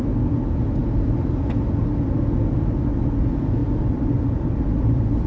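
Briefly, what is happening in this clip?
Steady road noise inside a car cruising at highway speed: an even low rumble of tyres and engine heard from the cabin.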